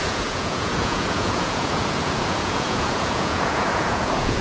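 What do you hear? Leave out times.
Steady, even rush of water from a small creek waterfall pouring into its pool.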